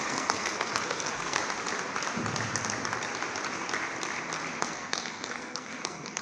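Audience applauding, the clapping slowly dying away towards the end.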